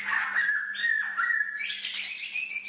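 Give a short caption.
Samyong (golden whistler) singing a fast, continuous run of whistles, chirps and sliding notes.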